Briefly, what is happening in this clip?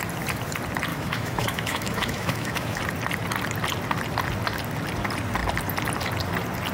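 Two cats chewing and chomping food from bowls: a steady, irregular run of small wet smacking and clicking chews.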